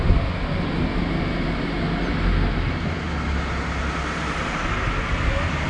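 Steady road and engine noise of a car being driven, picked up by an in-car dash recorder, with a low hum underneath.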